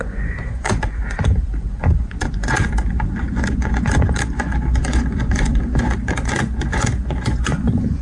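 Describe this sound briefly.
A screwdriver working small Torx screws out of a plastic steering-column clock spring, making irregular light clicks and ticks.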